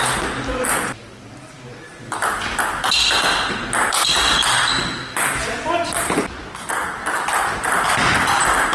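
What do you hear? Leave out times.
Table tennis rallies: the celluloid ball clicking off the bats and bouncing on the table in a fast, irregular run of sharp pings.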